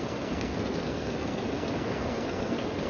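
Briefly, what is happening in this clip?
Heavy rain pouring steadily onto thick leafy vegetation: an even, dense hiss peppered with the patter of countless drops, with no let-up.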